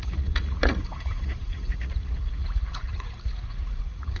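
Wind rumbling on the microphone, with scattered short clicks and splashes of water lapping against a plastic kayak's hull.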